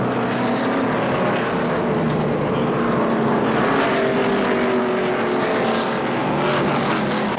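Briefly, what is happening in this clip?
NASCAR Sprint Cup stock cars' V8 engines running as the field passes close by: a steady, layered engine drone from many cars at once, their pitches sliding up and down as they go by.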